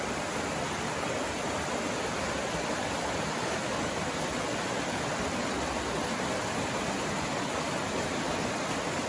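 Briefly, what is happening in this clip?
Clear, shallow mountain stream rushing steadily over stones and small cascades.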